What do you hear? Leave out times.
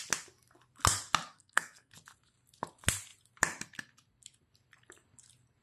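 Shiny printed wrapper being peeled and torn off a Kinder Joy-style chocolate surprise egg.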